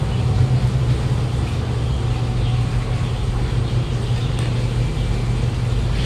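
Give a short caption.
A few light taps and clicks from a plastic flowerpot and potting soil being handled.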